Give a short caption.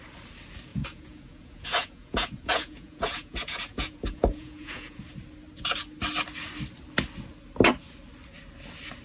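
Felt-tip pen writing on paper.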